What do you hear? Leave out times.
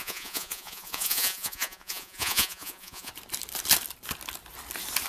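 Paper-and-foil cookie bag crinkling as it is unfolded and opened by hand.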